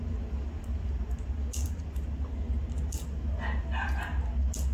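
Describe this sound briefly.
Airsoft M92 Beretta gas blowback pistol magazine being loaded by hand with 0.23 g BBs: irregular small clicks, one after another, as the BBs are pressed in, over a low steady hum.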